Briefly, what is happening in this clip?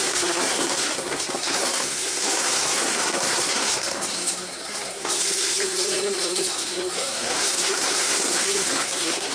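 Vacmaster upright vacuum cleaner running over carpet, its motor holding a steady hum while it sucks up scattered small dry debris with a continuous rattling crunch that swells and eases with each push.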